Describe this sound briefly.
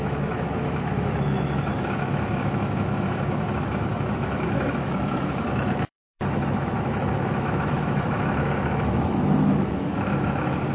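Steady hum of a road vehicle's engine and running noise heard from inside the vehicle, with a faint high whine.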